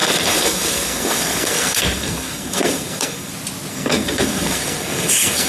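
Service elevator's stainless steel sliding doors moving during the first second, followed by several sharp clicks and knocks, two of them close together about three seconds in.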